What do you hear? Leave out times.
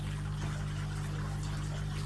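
Steady low hum with a faint, trickling, water-like hiss above it.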